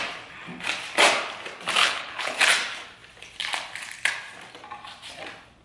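Packing paper around a vase rustling and crinkling in irregular bursts as it is pulled and torn off, stopping near the end.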